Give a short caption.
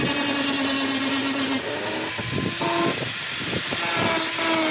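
Angle grinder cutting off steel rivets on a truck cab, its whine dipping and rising as the disc bites and eases off.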